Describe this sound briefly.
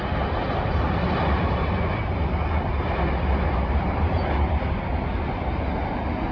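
Jet engines of a Boeing 787 airliner coming in to land.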